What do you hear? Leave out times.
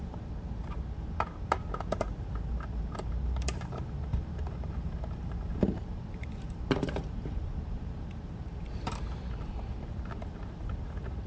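Scattered light clicks and knocks of a FrSky X9Lite transmitter's plastic case being handled and its back-plate screws driven in with a hand screwdriver, over a low steady background hum.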